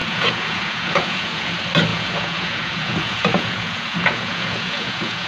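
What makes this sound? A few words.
frying pan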